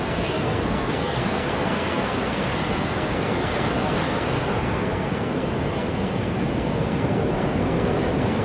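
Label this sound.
ambient noise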